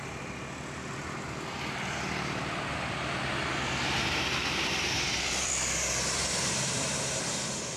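A truck passing close by, its engine hum and tyre noise swelling to a peak about five and a half seconds in and then fading as it goes past.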